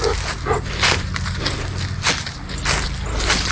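Footsteps of a walker and a leashed Bernese mountain dog crunching through dry fallen leaves, in irregular steps a few times a second.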